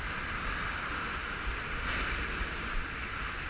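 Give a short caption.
Steady wind and road rumble on a camera riding along a paved road.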